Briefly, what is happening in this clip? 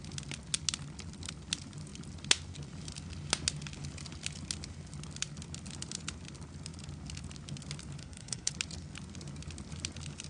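Wood fire crackling in a fireplace.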